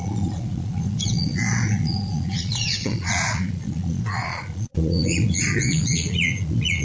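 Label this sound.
bird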